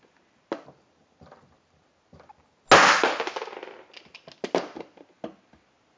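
A paintless dent repair pull tool yanking a hot-glued plastic tab off a steel car fender: one sharp, loud crack about two and a half seconds in as the glue lets go and the dent is pulled. A few lighter plastic clicks follow as the tool and tab are handled.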